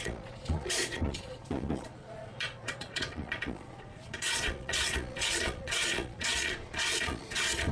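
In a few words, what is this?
ratchet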